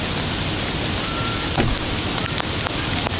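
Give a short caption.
Steady rushing noise of heavy rain and fast-flowing floodwater, with wind on the microphone.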